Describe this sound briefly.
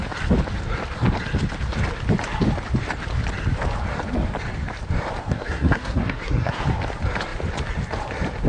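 Running footfalls on a gravel-and-dirt path in a steady rhythm, heard from a camera carried by a runner, with a low rumble from the microphone being jostled.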